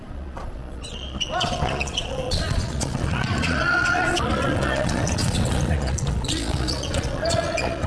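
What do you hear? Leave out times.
Basketball game in a gym: a ball bouncing on the court in many short, sharp thuds, over a mix of players' and spectators' voices.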